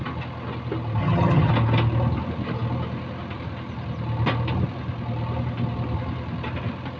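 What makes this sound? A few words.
backhoe loader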